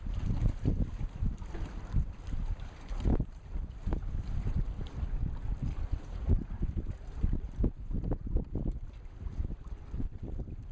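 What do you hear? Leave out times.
Wind buffeting the microphone.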